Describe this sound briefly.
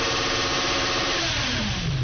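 Sport motorcycle engine revved hard and repeatedly, the throttle blipped again and again so the pitch climbs and falls in quick succession, very loud and echoing in a garage.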